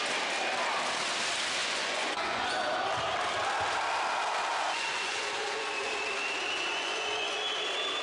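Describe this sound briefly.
Basketball game sound in an indoor sports hall: a ball bouncing on the hardwood court over the hubbub of spectators' voices.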